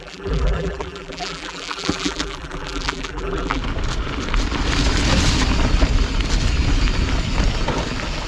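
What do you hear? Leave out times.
Canyon Strive enduro mountain bike riding fast down a forest trail: knobby tyres rolling over dirt, roots and dry leaves, and the bike rattling over bumps. The rushing noise swells and fades several times as speed rises and falls.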